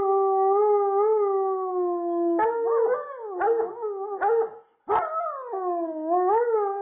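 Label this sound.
dog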